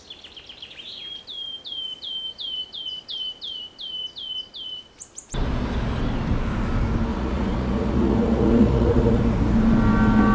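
A songbird repeats a fast series of sharp, downslurred chirps. About five seconds in, this cuts abruptly to much louder dense city traffic noise, with several held horn tones blaring over it until it cuts off near the end.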